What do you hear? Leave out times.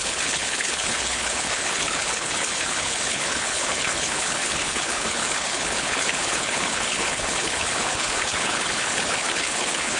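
Steady rain falling on an asphalt road and a puddle: an even, unbroken hiss of drops.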